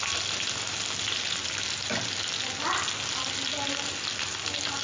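Flour-battered chicken pieces sizzling in shallow frying oil in a pan, with a utensil scraping and turning them in short clicks.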